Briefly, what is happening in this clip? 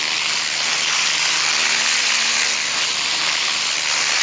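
Pressure washer running flat out at about 4200 PSI, its oscillating nozzle's jet blasting into soil and grass with a loud, steady hiss over the machine's constant hum.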